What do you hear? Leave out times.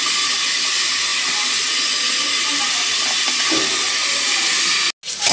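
Flat beans sizzling as they fry in a wok.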